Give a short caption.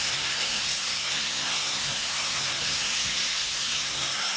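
GWR King class 4-6-0 steam locomotive 6023 blowing steam from its open cylinder drain cocks.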